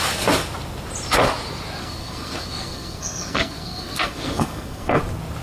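Small square hay bales being unloaded and stacked: a series of irregular thuds and knocks, the loudest about a second in, with a quick cluster of them near the end.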